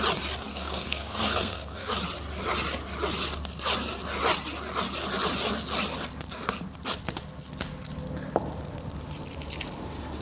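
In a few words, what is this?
stretch wrap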